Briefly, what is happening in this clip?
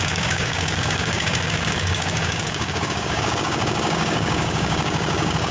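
Fishing boat's diesel engine running steadily while under way.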